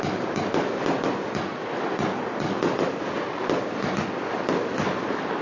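Fireworks batteries firing a rapid string of aerial bursts: sharp bangs at an uneven two or three a second, with a continuous crackle of burning stars between them.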